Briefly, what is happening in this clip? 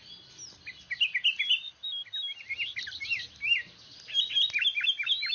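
Sooty-headed bulbul singing: short phrases of quick, high whistled notes, repeated over and over with brief pauses between them.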